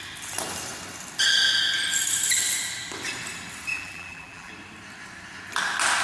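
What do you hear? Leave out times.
The steel links of a kung fu chain weapon clinking and ringing, with several sharp strikes that echo in a large hall.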